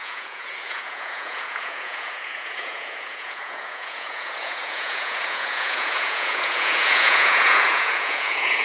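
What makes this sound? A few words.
waves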